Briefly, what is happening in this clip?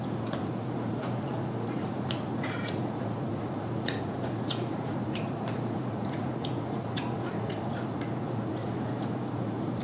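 Close-up chewing of a raw mini sweet pepper stuffed with cream cheese and everything bagel seasoning.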